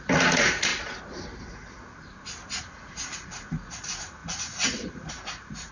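Pencil and marker strokes scratching on a sheet of paper: a series of short drawing strokes, the loudest and longest about half a second in.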